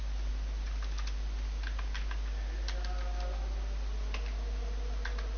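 Computer keyboard typing: a string of irregular keystrokes as a short word is typed, over a steady low electrical hum.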